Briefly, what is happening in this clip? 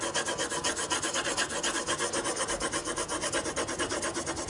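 Pencil shading on lined notebook paper: rapid, steady back-and-forth scratching strokes of the lead rubbing the page.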